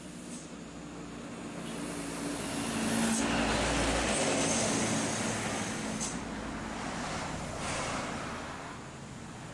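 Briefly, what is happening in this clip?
A large coach's diesel engine works at low speed as the bus manoeuvres forward and back around a tight hairpin bend.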